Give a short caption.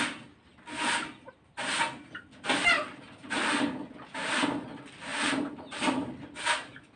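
Hand broom sweeping over the top of a wood-and-wire chicken cage.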